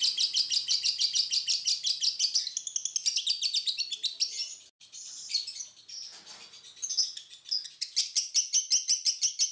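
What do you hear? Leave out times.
Male lovebird in breeding condition singing: long runs of rapid high-pitched chattering chirps.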